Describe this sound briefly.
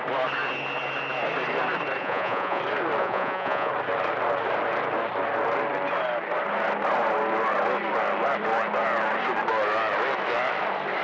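CB radio receiver tuned to channel 28 picking up skip: a steady hiss of band noise with faint, garbled voices under it. Steady whistling tones from stations transmitting over one another come and go.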